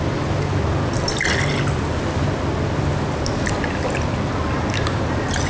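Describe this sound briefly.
Black tea poured in a thin stream from a plastic pitcher into a stainless steel jigger, trickling and dripping.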